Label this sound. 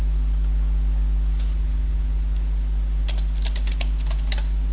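keyboard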